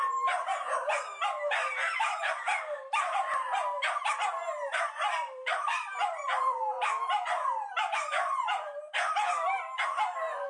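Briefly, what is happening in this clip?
Three terriers, among them a West Highland white terrier and a Cairn terrier, howling together in loud, overlapping, wavering howls that rise and fall in pitch, with only a couple of brief breaks.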